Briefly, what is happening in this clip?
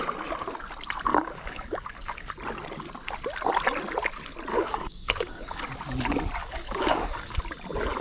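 Kayak paddle strokes splashing and dripping in shallow river current, irregular water splashes and gurgles through the whole stretch.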